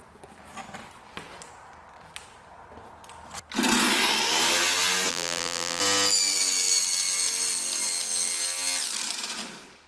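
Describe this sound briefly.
Small prototype table saw. A few light knocks come first.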